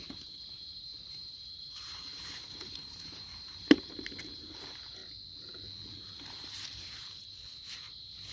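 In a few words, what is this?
hoe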